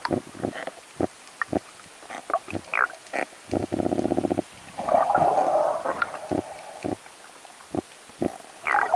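Underwater grunting and drumming from a speared grey triggerfish: scattered sharp clicks and knocks, short grunts, and a fast rattle lasting under a second about three and a half seconds in.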